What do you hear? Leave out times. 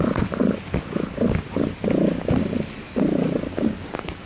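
Tabby cat purring steadily at close range while kneading a blanket, a rapid pulsing rumble.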